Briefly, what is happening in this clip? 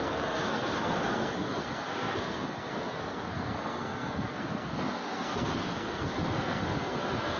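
Stormy sea: waves breaking and washing in.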